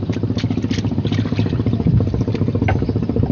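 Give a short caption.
A small engine running steadily with a fast, even putter, and a few light clicks over it.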